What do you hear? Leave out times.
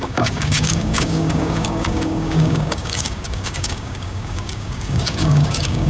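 Handling noise from an electric crepe maker as a cooked crepe is peeled off it.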